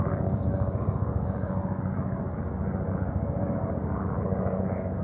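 Steady low engine drone with a fast, even pulsing and a faint humming tone, holding at much the same level throughout.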